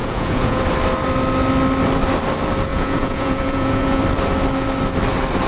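Yamaha R6's inline-four engine running at a steady pitch while cruising at highway speed, with heavy wind rush over the helmet-mounted microphone.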